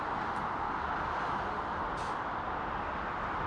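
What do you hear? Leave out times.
Steady street noise: a continuous traffic hum and rumble around an electric bus standing at the kerb.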